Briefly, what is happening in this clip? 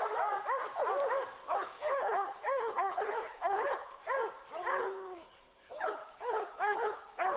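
A pack of English hounds barking and baying without pause, many voices overlapping: the tree bark of hounds holding a black bear up a tree.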